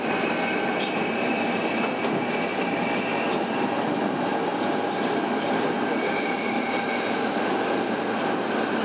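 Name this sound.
subway train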